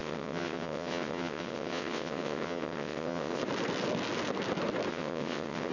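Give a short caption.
Fireworks display at full intensity: a continuous, dense rush of crackling stars and shell bursts that merges into one steady loud noise with no gaps.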